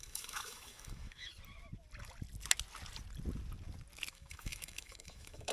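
Handling noise of a fishing cast from a plastic sit-on-top kayak: small clicks and knocks of rod, reel and hull over a low rumble of wind on the microphone, which swells about three and a half seconds in as the lure is cast.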